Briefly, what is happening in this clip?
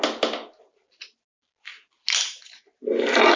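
A long knife cutting down through a slab of marzipan, apricot jelly and gingerbread layers on baking paper, with crunching and paper rustling as the cut strips are pushed apart. The noise comes in four short bursts.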